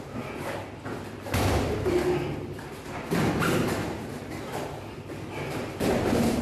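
Padded boxing gloves landing punches during sparring: three heavy thuds, about one and a half seconds in, midway through, and near the end, with a short ring of room echo after each.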